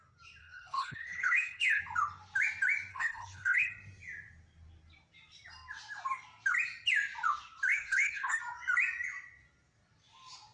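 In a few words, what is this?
bulbul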